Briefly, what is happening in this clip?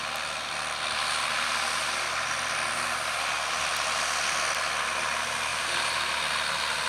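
John Deere 6910 tractor's six-cylinder diesel running steadily while it pulls a Kuhn GF 8712 rotary tedder through hay, the tedder's spinning tines adding a rustling hiss.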